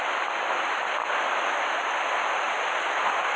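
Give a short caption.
Steady rush of a waterfall in a mountain stream swollen with typhoon rain, the water pouring close by.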